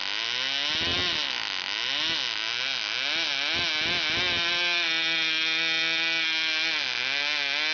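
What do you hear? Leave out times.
Cox .049 Black Widow two-stroke glow engine, converted to a Tarno carburettor, running at a high whine and being throttled down and back up again and again.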